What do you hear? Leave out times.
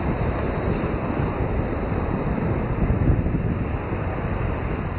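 Ocean surf breaking and washing up the beach in foamy sheets, with wind buffeting the microphone.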